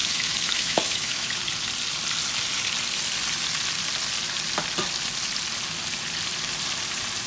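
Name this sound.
frying oil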